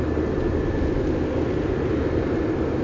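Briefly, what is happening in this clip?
Boeing 767-300F freighter's twin turbofan engines at taxi power: a steady jet rumble with a faint high whine above it.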